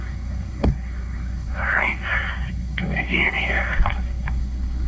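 A sharp click about a second in, a light being switched off, with a second, smaller click about four seconds in, over a steady low electrical hum.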